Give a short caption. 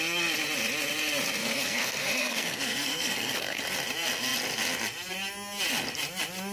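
Small 3 V DC motor spinning a razor-blade cutter inside a plastic jar.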